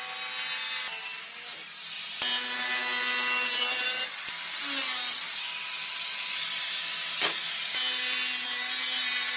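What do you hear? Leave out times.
Handheld power tool cutting stainless steel sheet, running with a whine that shifts in pitch under load over a high hiss.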